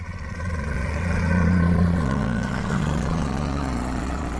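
Vehicle engine running, its pitch wavering up and down, swelling to its loudest about two seconds in and then easing slightly.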